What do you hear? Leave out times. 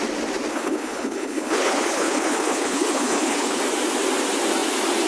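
Waterfall.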